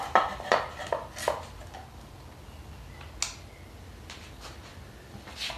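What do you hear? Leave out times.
Razor E100 electric scooter's motor and chain drive spinning the rear wheel freely on throttle tests: after some light clicks of handling, three bursts of a steady whine start suddenly at full speed, and each time power is cut the whine falls in pitch as the wheel coasts down. The repairer is checking that the throttle works and that the brake switch kills the circuit.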